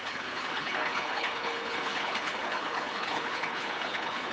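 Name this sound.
passenger train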